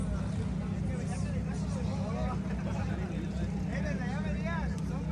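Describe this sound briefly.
A crowd shouting and cheering over a car engine running loud and steady.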